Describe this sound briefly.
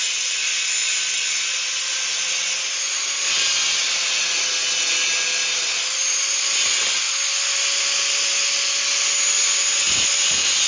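Angle grinder disc grinding a rusted ring terminal on a ground wire down to bare metal.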